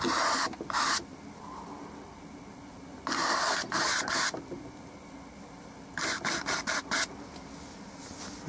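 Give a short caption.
A flat bristle paintbrush scrubbing paint onto stretched canvas.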